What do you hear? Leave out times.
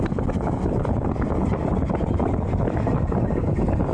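Steady wind rushing over the microphone of a moving car, mixed with road noise, with no distinct train sounds standing out.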